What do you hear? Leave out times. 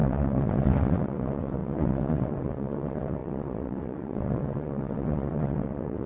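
Wind buffeting an outdoor microphone: a loud, continuous low rumble that swells and eases in gusts.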